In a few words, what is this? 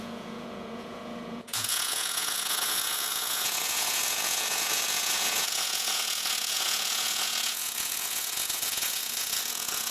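welder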